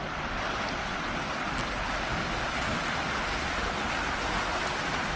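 Shallow river rapids rushing steadily over rocks.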